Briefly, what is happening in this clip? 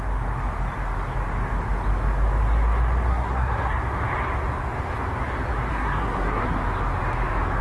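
Distant diesel locomotives of an approaching freight train, NR-class and G-class units, running as a low, steady drone that grows slowly louder.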